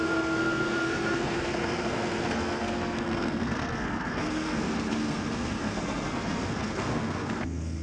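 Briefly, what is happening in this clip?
Dirt late model's 604 crate small-block V8 running at racing speed, heard from inside the cockpit, its engine note rising and falling as the car goes around the track.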